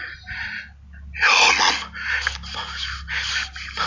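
Breathy gasps and whisper-like voices in short bursts about every half second, with one loud, sharp gasp about one and a half seconds in, over a low steady hum.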